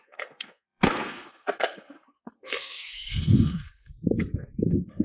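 Consumer fireworks going off: a sharp bang about half a second in, then a firework on the ground hissing as it sprays sparks for over a second, followed by scattered crackling pops.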